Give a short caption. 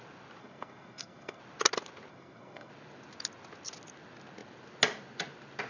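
Scattered small plastic clicks and knocks as the touchscreen unit is handled and fitted onto the 3D printer's frame, about a dozen in all.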